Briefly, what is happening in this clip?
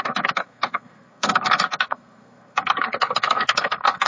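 Typing on a computer keyboard.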